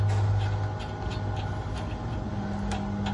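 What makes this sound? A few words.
ticking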